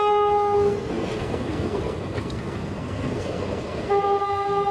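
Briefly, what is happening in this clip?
Diesel locomotive horn sounding four long single-note blasts as a passenger train passes.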